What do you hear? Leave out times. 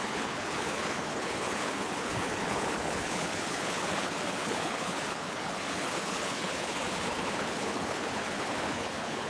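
Steady rush of a waterfall.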